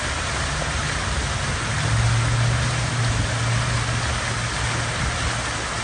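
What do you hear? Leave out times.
Water cascading down the tiers of a large outdoor fountain and splashing into its basin: a steady rushing splash, with a low rumble underneath.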